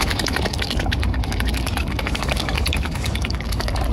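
Mute swan and cygnets feeding on seeds at the water's edge, their bills dabbling and snapping in shallow water: a rapid, irregular run of small clicks.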